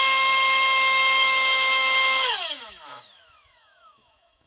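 Turnigy 2836 3200 kV brushless EDF motor driving a 4.5x4.5 sport propeller at full throttle on a thrust stand: a loud, steady high-pitched whine. About two and a half seconds in the throttle is cut, and the whine falls in pitch and fades as the prop spins down.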